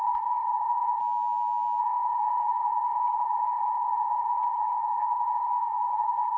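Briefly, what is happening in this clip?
Emergency Alert System alert from a laptop's speakers: two short bursts of SAME header data.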